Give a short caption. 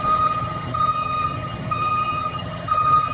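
Fire truck's reversing alarm beeping steadily as the truck backs up, with its engine humming underneath.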